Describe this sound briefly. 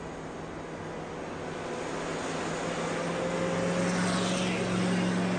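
Humvee's turbocharged 6.5-litre diesel V8 under way and accelerating, its engine note climbing steadily. The sound is cut together from several short clips that change abruptly.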